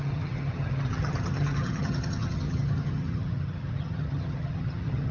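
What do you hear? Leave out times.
Steady low rumble of a vehicle engine idling.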